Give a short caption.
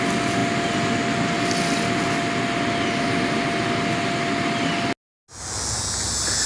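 Electric blower of an inflatable water slide running steadily: an even whooshing hum with one constant tone.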